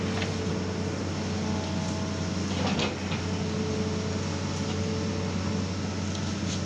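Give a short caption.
Amphibious excavator's engine running steadily under load, with a whine that comes and goes as the arm and bucket move, and wood cracking and snapping as the bucket crushes and drags felled branches.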